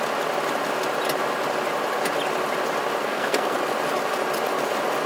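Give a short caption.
Locomotive running steadily, heard from inside the cab, with light clicks and rattles scattered through it.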